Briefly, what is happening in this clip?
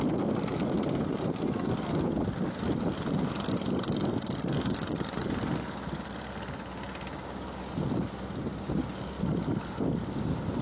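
Fishing boat engine running, a continuous rough drone that swells and dips.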